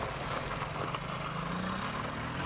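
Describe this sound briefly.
Sidecar motorcycle's engine revving up, its pitch rising as it pulls away over gravel, over a steady rush of wind.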